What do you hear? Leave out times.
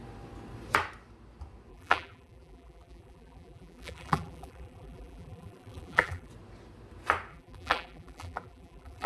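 Kitchen knife chopping zucchini on a wooden cutting board: about a dozen sharp, irregular knocks as the blade goes through the flesh and strikes the board.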